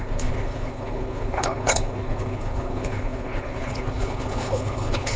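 A few scattered light clicks and taps of a spark plug wrench being fitted and worked on a Chevy 350 V8's spark plug, over a steady low hum.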